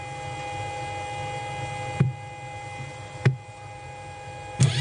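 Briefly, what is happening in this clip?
Wire-twisting clicks and knocks over the faint steady whine of a server power supply's cooling fan.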